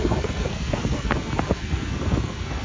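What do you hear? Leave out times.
Rushing water of Niagara's Horseshoe Falls, a loud, dense, steady noise heavy in the low end, with wind buffeting the microphone.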